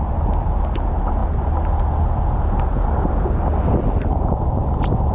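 A car driving in the rain: a steady low road and tyre rumble, with irregular sharp ticks of raindrops striking the car.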